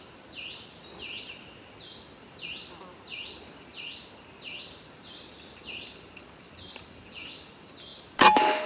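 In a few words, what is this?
air rifle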